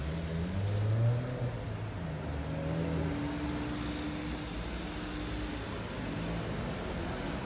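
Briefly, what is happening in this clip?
Road traffic.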